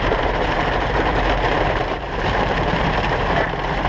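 Heavy monsoon rain and hail drumming on a truck's roof and windshield, heard from inside the cab as a loud, steady, crackling roar.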